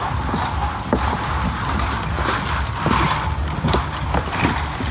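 Footsteps on the wooden plank deck of a suspension footbridge: irregular knocks and clatters of planks underfoot, about one a second, the sharpest about a second in, over a steady rushing background.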